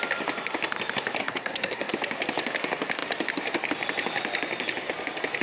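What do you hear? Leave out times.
Colombian paso fino stallion's hooves drumming out the breed's rapid, even four-beat gait on a wooden sounding board.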